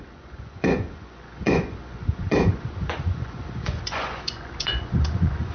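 Blacksmith's hammer striking steel while forging a nail: four heavy blows a little under a second apart, each with a short metallic ring, then lighter taps and clinks. A ringing strike on the anvil comes near the end.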